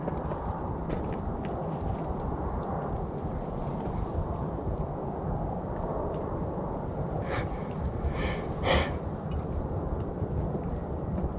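Steady low outdoor background noise, with a few short soft sniffs about seven to nine seconds in.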